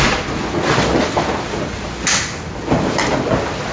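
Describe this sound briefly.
A heavy varsity jacket being pulled off and hung on a wall hook: fabric rustling, with a few sharp clacks and knocks.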